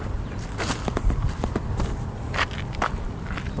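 Footsteps while walking, heard as a few irregular taps and scuffs close to a hand-held phone's microphone.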